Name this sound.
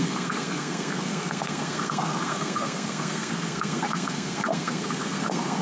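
fish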